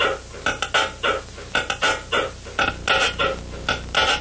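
Cutlery clinking against crockery: irregular light clinks, about three a second.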